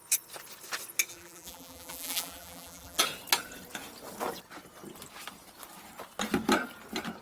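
Scattered clicks, clinks and knocks as a wire metal plant stand is set down on tiles and a plastic tub is lowered onto it, with a heavier pair of knocks about six and a half seconds in.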